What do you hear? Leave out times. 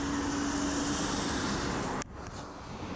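Steady road traffic passing through a busy city intersection, cars and motorbikes going by close to the kerb.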